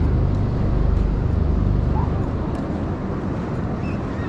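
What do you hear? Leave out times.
Beach ambience.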